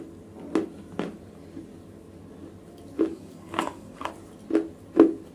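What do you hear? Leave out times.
Close-miked crunching of wet black slate being bitten and chewed.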